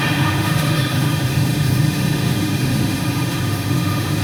Ascensión de Guarayos, Bolivia - Campanary Church
Sound of the bells of a Church in Guarayos.
30 January 2007